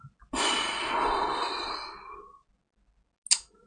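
A man sighs: one long breath out, starting about half a second in and fading away over about two seconds. A short click follows near the end.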